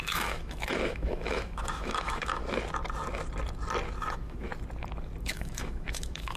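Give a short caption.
Close-miked biting and chewing of a toasted grilled cheese sandwich and Cheez-It crackers dipped in tomato soup: many crisp crunches, with quieter chewing between them.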